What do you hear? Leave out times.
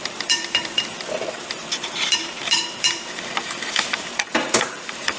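Stainless steel pot and kitchenware clinking: a series of sharp knocks, several with short metallic rings, over a steady hiss.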